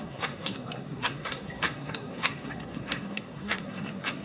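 Close-miked chewing of kimchi: irregular crunching clicks, about three a second, over a faint steady low hum.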